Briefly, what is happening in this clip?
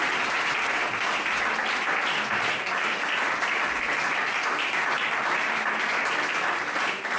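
Audience applauding steadily.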